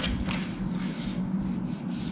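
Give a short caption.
Pages of an album photobook being handled and turned: a few short, soft paper rustles, with a low steady hum underneath.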